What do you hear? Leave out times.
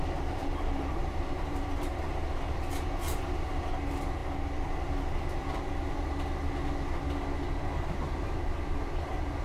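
Class 43 HST with its Paxman VP185 diesel engine running as the train travels along the line.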